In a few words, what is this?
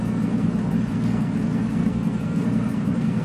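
car engine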